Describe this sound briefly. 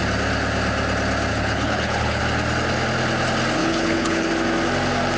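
Heavy engine running steadily while a hydraulic boat trailer is worked under a sailboat hull.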